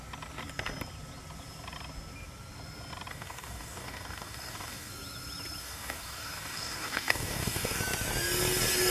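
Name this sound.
model airplane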